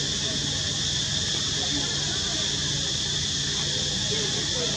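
Steady outdoor chorus of insects, an unbroken high-pitched trilling drone.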